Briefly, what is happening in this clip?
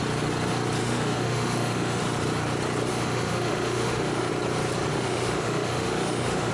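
Outboard motor driving an inflatable boat, running steadily under way.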